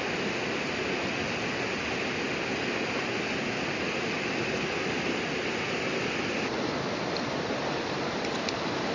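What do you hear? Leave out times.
Shallow river rushing steadily over rocks and small rapids.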